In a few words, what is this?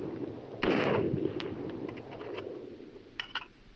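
rifle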